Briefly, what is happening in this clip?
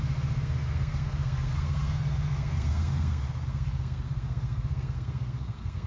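Off-road vehicle engine running close by while driving a muddy trail.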